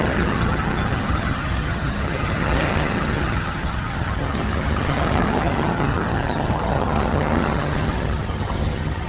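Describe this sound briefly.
Steady rumbling hum of a suspended skateboard obstacle rolling along a steel cable, with a heavy low surge just as it sets off and two more low surges later on.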